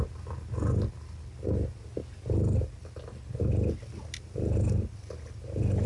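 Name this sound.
cat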